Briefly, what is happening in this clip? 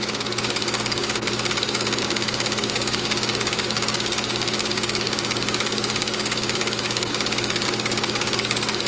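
Film projector running: a steady mechanical whir with a low hum.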